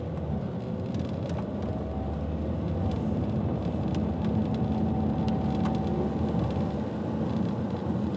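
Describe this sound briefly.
Car running, heard from inside the cabin on a wet road.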